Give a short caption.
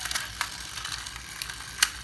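Plastic toy dump truck's geared wheels clicking and whirring rapidly as they are turned by hand.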